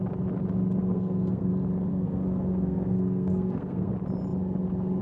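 A motor boat's engine running steadily under way, an even drone that holds one pitch throughout.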